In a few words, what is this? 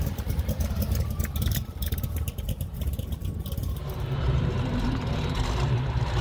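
car engine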